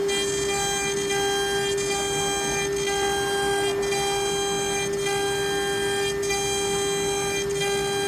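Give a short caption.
QUICK K6090T CNC router carving a wooden board with its 2.2 kW water-cooled spindle: a steady, loud spindle whine.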